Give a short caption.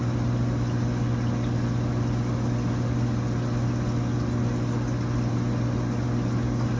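Aquarium pump humming steadily while water pours and trickles through the tank's circulation, unchanging throughout.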